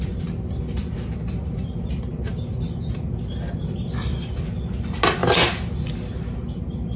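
A kitchen knife cutting pastry dough on a countertop, with light clicks and taps of the blade. About five seconds in comes a louder double clatter as the wooden ruler is lifted and set aside.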